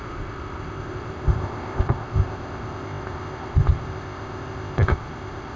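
Four separate clicks from a computer mouse and keyboard, the loudest about four and a half seconds in, over a steady electrical hum.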